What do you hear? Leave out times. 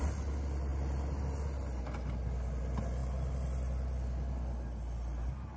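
Diesel motor grader plowing a snowy street.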